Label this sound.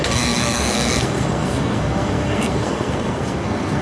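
door buzzer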